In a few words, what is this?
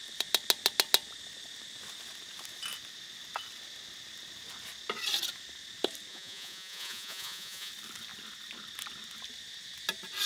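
ladle stirring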